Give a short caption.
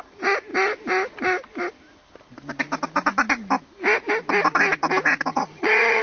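Duck call blown close by: strings of loud quacks.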